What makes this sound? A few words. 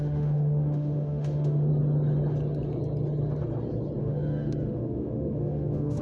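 clothes dryer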